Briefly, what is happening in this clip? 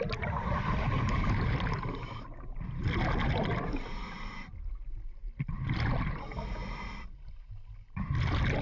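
Scuba diver breathing underwater through an open-circuit regulator.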